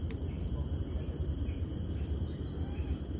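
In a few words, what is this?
bird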